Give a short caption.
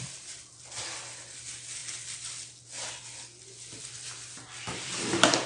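Gloved hands handling cubes of white cheese and clear plastic food containers.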